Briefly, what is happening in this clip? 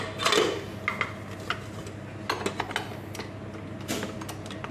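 Steel mixing bowl and flat paddle clinking and knocking as they are fitted onto a stand mixer.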